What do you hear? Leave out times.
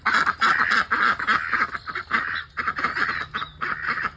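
A flock of domestic ducks quacking loudly and rapidly, calling back and forth while one duck is separated from the others by the pen fence.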